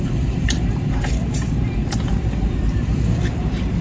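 Steady low rumble of a car, with a few faint short clicks and smacks of someone eating.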